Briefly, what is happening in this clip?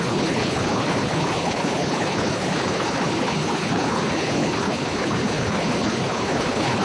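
Floodwater rushing through a river dam's open gates and churning in the tailwater below.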